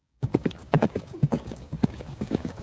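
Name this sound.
horse hooves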